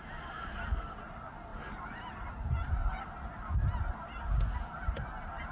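A large roost of snow geese calling, a dense unbroken chorus of many overlapping honks, with a few low thumps on the microphone about halfway through.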